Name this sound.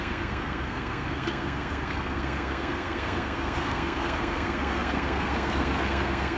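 diesel locomotive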